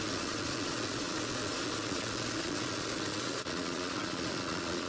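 Squid and vegetables stir-frying in hot oil in a pan, a steady sizzle with a faint low hum beneath it.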